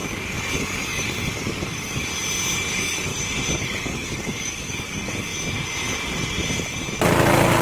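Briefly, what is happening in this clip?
Medical helicopter turbine and rotor noise in three edited sections. First a quieter steady turbine whine.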